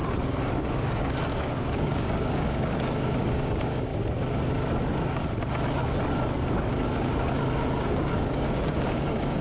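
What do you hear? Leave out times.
ATV engine running as a steady low drone while the machine drives along a rough grassy trail, with wind rumble on the microphone.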